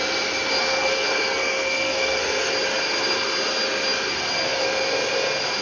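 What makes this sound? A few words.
vacuum cleaner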